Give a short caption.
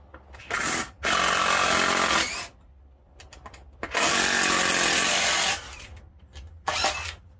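Power drill backing out screws.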